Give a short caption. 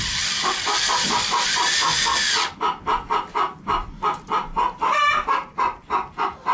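Chickens clucking on and off throughout, a flock of hens making short repeated calls.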